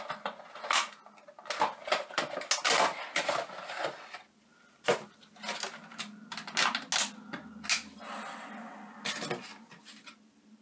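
A Funko Pop vinyl figure being unboxed by hand: cardboard box and clear plastic insert tray handled, making a run of sharp clicks, taps and crinkles that stop near the end.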